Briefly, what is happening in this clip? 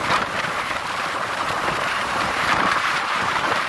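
Wind buffeting the microphone of a phone carried on a moving motorcycle, over the motorcycle's running engine.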